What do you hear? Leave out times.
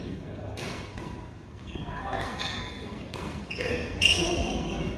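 Badminton rally: rackets striking the shuttlecock in irregular sharp cracks, with footsteps on a wooden court floor and voices carrying through a large hall.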